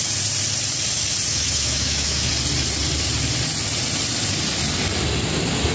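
Pork, tomatoes and shrimp paste frying in a pan over a gas burner: a steady hiss with a low rumble underneath.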